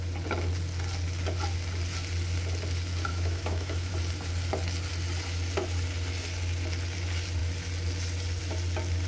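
Potato and pointed gourd (parwal) pieces sizzling in oil in a non-stick frying pan while a spatula stirs them, with scattered light scrapes and clicks of the spatula against the pan. A steady low hum runs underneath.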